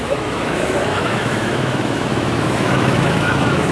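Steady street traffic noise from motorbikes and scooters running along a busy city street, a dense even rumble that swells slightly over the seconds.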